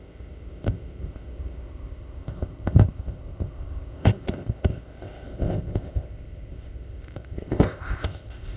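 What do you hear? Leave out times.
Irregular sharp clicks and knocks, about a dozen, from gear being handled aboard a small fishing boat.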